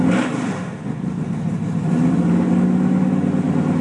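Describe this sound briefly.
Carbureted 383 stroker small-block V8 in a 1985 Chevy Silverado idling steadily.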